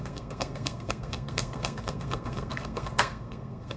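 A tarot deck being shuffled by hand: a quick, irregular run of light card clicks and taps, with one louder snap about three seconds in.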